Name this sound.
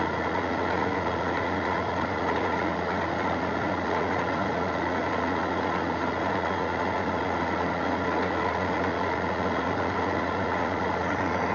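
milling machine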